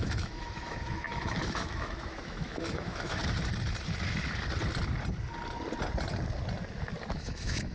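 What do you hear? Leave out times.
Mountain bike rolling fast downhill over a rough dirt and stony trail.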